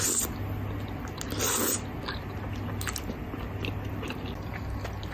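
A person eating thick udon noodles: two short slurps, about half a second and one and a half seconds in, then soft chewing with a few small clicks.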